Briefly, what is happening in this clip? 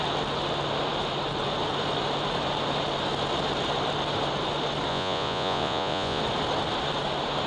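Steady wind rush and engine noise from a Honda Gold Wing motorcycle cruising at highway speed, with an even low drone under it.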